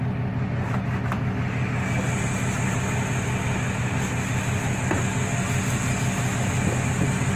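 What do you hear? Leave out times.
A steady low engine hum.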